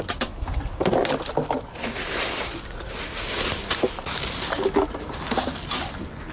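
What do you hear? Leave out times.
Litter being gathered by gloved hands from under a hedge: plastic wrappers and bottles crinkling and rustling among dead leaves, with irregular clicks and knocks and two longer stretches of rustling.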